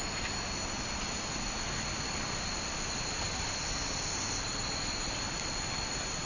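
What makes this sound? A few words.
insects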